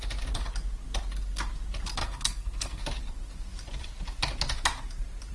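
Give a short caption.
Typing on a computer keyboard: a faint, irregular run of keystrokes as a query is typed out.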